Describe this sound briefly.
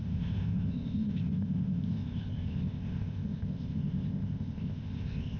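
A steady, loud low rumble throughout, with faint high calls of seagulls scattered over it.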